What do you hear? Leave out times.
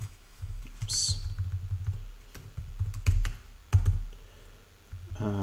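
Typing on a computer keyboard: irregular key clicks, some quick runs, with pauses between.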